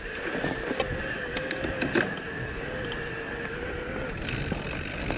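Mountain bike ridden over a rough trail: steady tyre and rattle noise with scattered knocks, the loudest a sharp clack about one and a half seconds in. A steady whine runs under it and stops about three and a half seconds in.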